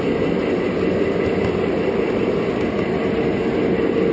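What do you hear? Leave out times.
An O scale model train running steadily along three-rail track, heard from a flat car riding the rails: an even rolling rumble of wheels and motor.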